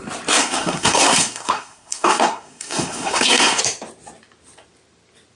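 Clear plastic packaging bag crinkling as it is handled, in several irregular rustling bursts over about four seconds.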